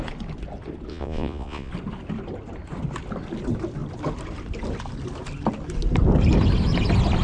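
Small boat on open water: water slapping against the hull with scattered small knocks and clicks, then a louder, steady rush of wind and water from about six seconds in.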